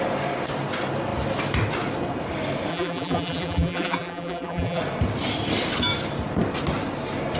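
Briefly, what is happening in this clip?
Kitchen knife cutting raw pork neck on a wooden chopping board.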